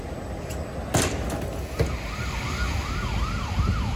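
Emergency vehicle siren going rapidly up and down in pitch, about three sweeps a second, starting about two seconds in, over a steady low rumble. A sharp knock about a second in is the loudest sound.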